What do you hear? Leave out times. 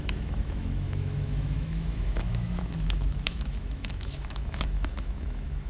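Paper instruction leaflet crinkling and crackling as it is handled, in scattered sharp crackles, over a steady low rumble.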